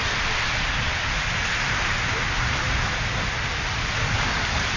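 Riverside Geyser erupting: the steady rushing hiss of its water jet and steam, even and unbroken throughout.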